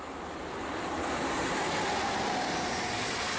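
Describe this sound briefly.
ICE high-speed train passing at speed.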